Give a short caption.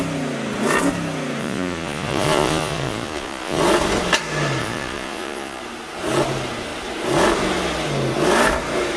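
Land Rover Defender 90's 5.0-litre supercharged V8 idling just after starting, its idle easing down.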